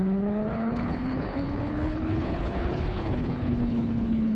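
Suzuki Hayabusa's inline-four engine pulling hard, its pitch climbing steadily, then dropping about three seconds in and easing lower. Heavy wind rush over the rider's helmet-mounted microphone.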